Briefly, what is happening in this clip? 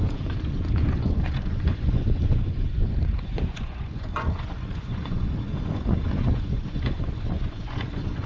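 Wind buffeting the microphone during a mountain bike ride down a dirt trail, a steady low rumble, with scattered clicks and knocks from the bike over bumps.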